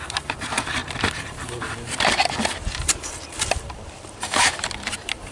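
Scattered crackling and rustling close to the microphone, with two louder crunching scuffs, about two and a half seconds in and again about four and a half seconds in.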